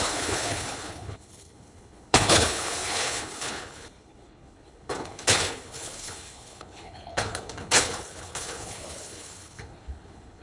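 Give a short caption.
Metal baking trays and tart pans clattering and scraping as they are slid onto the racks of a convection oven.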